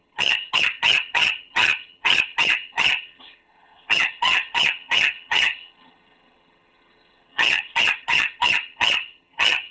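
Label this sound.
dog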